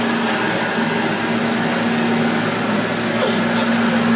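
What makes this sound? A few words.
machine hum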